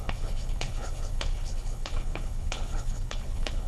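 Chalk writing on a blackboard: a run of sharp chalk taps and clicks, about three a second, over a steady low room hum.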